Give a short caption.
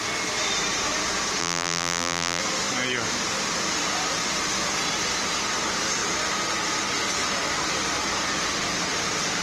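Steady drone of idling coaches, their diesel engines and air-conditioning units running.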